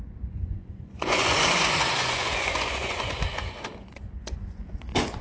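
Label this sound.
scrap yard noise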